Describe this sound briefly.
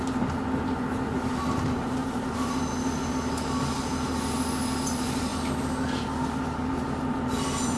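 KiHa E130-series diesel railcar moving slowly while shunting, its engine giving a steady hum.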